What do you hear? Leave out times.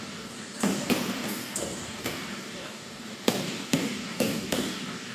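Basketball bouncing on a hardwood gym floor in an uneven dribble, about ten bounces, each echoing in the big hall.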